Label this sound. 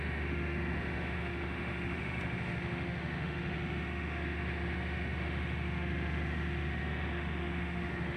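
boat engine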